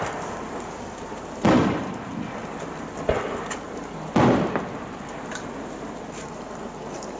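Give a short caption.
Aerial firework shells bursting.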